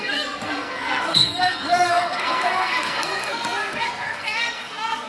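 Several voices shouting over one another in a gymnasium, with one sharp thud a little under one and a half seconds in.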